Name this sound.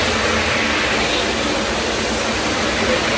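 restroom fixture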